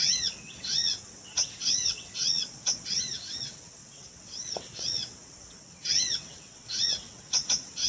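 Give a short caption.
Small birds chirping: short, repeated calls in quick runs of several notes with brief pauses between runs, over a steady high-pitched hiss.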